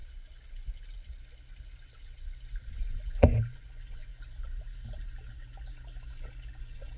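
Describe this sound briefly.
Muffled water sound picked up by a camera submerged in a fish pond: a steady low hum with faint trickling.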